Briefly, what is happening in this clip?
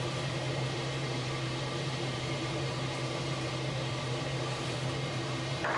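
Steady hum and hiss of a gas stove burner running on high heat under a wok.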